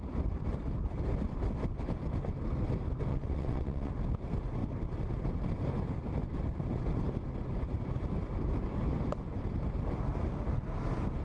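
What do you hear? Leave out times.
Car driving at a steady cruise: the engine running with a low drone, with wind and road noise rushing over an outside-mounted microphone.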